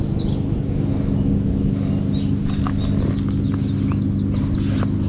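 A steady low mechanical hum, like an engine running, with small birds chirping over it near the start and again through the second half.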